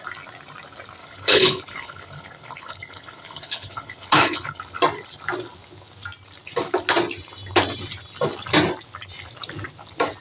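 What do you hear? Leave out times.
A cooking utensil clinking and scraping against a metal cooking pot while pieces of chicken are stirred, in irregular sharp knocks, several of them loud, over a low steady hum.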